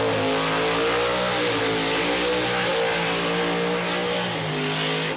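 Drag car's engine revved high and held during a burnout, the rear tyres spinning in smoke; the engine note stays high with slight wavering, then drops off abruptly about five seconds in.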